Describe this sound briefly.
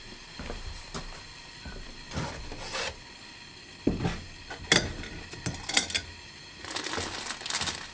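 Ceramic coffee mugs and other kitchen things being handled on a wooden counter: a string of clinks and knocks, with a crinkling plastic bag, over a steady hiss.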